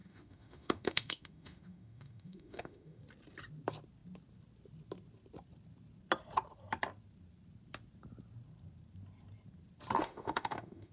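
Thick butter slime worked by fingers in a plastic cup, then pulled out and pressed by hand, giving scattered short sticky clicks and crackles in small clusters, the loudest near the end.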